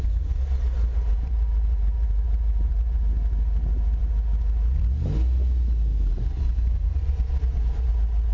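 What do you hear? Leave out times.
Jeep Grand Cherokee's 5.7 Hemi V8 starting.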